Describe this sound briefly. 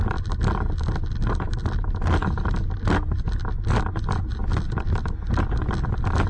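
Loud, steady low rumble with frequent crackling clicks all through: wind and rubbing noise on a body-worn camera's microphone while walking, over city street traffic.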